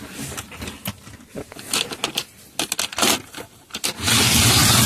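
Scattered light clicks and knocks. About four seconds in, the toy remote-control robot car's small electric motor and gears start a loud, steady whir.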